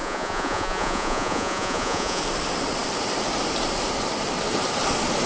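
Ocean surf washing onto a beach: a steady rush of breaking waves.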